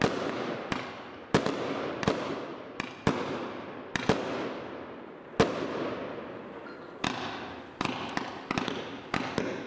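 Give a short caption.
A 98-shot, 20 mm calibre consumer firework cake (barrage) firing.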